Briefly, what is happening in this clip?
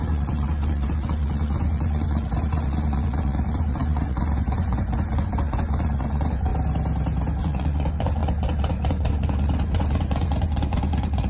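Harley-Davidson Softail Breakout's Milwaukee-Eight V-twin engine idling steadily through its exhaust.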